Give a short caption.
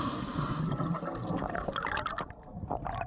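A diver's breathing heard underwater.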